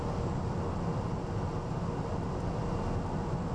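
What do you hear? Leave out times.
Steady cabin drone of a light aircraft in flight: engine and airflow noise with a constant hum.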